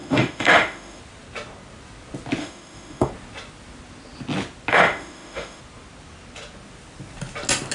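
Sharp clicks and light knocks of a small kitchen knife and olives being handled while olives are halved and set on toasts on a plate mat. The two loudest clicks come about half a second in and about four and a half seconds in.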